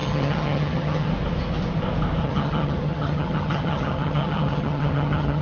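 Belt-driven machinery of a historic woodworking mill running idle: overhead line shafts, pulleys and flat belts turning with a steady low hum and a light repeating clatter.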